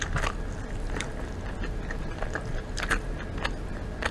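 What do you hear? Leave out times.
Close-up chewing and biting of crispy fried chicken and fries, with many sharp, irregular crunches through the batter and wet chewing between them.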